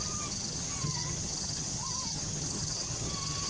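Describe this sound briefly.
Forest ambience: a steady high drone of insects runs throughout.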